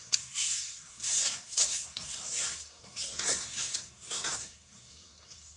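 Close-up sucking and smacking noises from a nursing baby macaque, a string of short noisy bursts and sharp clicks.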